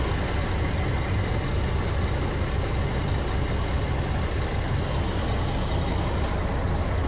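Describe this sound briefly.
Scania G480 truck's 13-litre inline-six diesel idling steadily, heard from inside the cab as an even low rumble.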